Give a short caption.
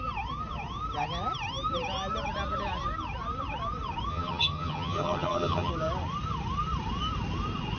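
Police vehicle siren in a fast yelp.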